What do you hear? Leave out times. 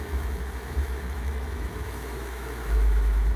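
Wind buffeting the microphone on an open sea cliff.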